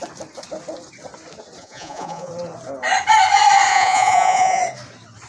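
Light Brahma rooster crowing once. The crow starts low about two seconds in, turns loud a second later, and holds with a slight fall in pitch for about two seconds before stopping.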